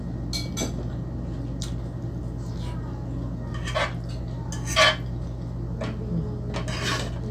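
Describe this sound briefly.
Metal fork scraping and clinking against a nonstick frying pan while scooping creamy spaghetti.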